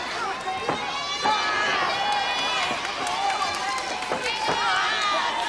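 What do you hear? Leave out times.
Crowd of high-pitched voices shouting and cheering over one another at a pro-wrestling match, with a few thuds of bodies on the ring canvas.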